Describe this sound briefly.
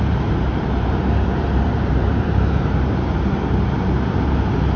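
A boat's engine running steadily, a low drone with a pulsing rumble underneath, mixed with a steady rushing noise.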